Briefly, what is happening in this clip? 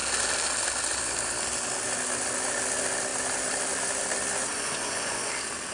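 Ninja blender motor running at full speed, its blade pulverizing dried morel mushrooms into powder.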